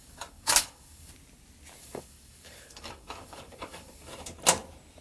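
Light clicks and scrapes of a Phillips screwdriver turning screws out of a clothes dryer's plastic lint screen housing, with two sharper clicks, just under a second in and near the end.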